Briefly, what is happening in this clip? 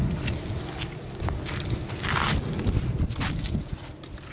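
BMX bike ridden in a flatland front-wheel trick run on asphalt: tyres rolling and scuffing, with irregular clicks, taps and scrapes from the bike and the rider's feet, over a low steady hum.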